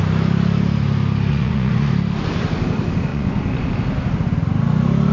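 Honda Scoopy scooter's single-cylinder engine running while riding. It drones steadily, drops to a choppy low putter about two and a half seconds in, then swells and falls again briefly near the end.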